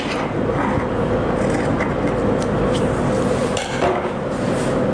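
Scissors snipping and clicking through cloth, then set down on a wooden tabletop with a clatter about four seconds in, over a steady background hiss with a faint hum.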